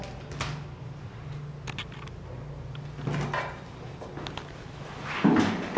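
A few light clicks and knocks of things being handled, over a steady low hum in a small room.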